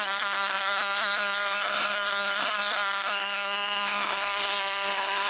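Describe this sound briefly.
Vintage 1950s Elf Six glow-plug model aircraft engine running steadily with a buzz like an angry bee, its pitch wavering slightly now and then.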